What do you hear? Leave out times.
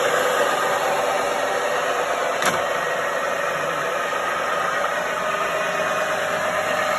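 Saut du Tarn J320 pillar drill/boring machine running: a steady machine hum with faint whining tones from its motor and gearbox.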